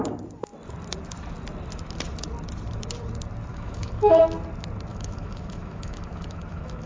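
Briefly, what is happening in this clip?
Open wood fire crackling and popping under a metal box.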